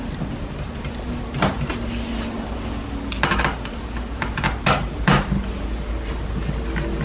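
Scattered light clicks and taps of a small screwdriver and tiny screws being worked out of a laptop motherboard inside a plastic chassis, the two sharpest clicks about four and a half seconds in.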